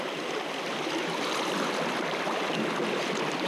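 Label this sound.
flowing water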